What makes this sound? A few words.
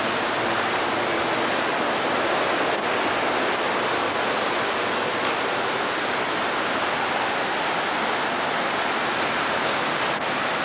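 electric train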